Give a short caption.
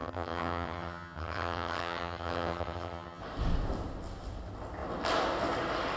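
Amplified harsh noise from contact-miked materials: rough scraping and rubbing swelling and fading in waves.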